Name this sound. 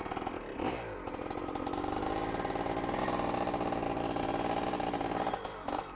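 motorcycle engine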